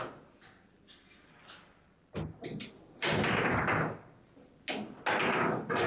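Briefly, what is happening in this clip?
Table football play: the hard ball struck by the plastic figures and banging off the table walls, with the rods knocking as they are spun and slid.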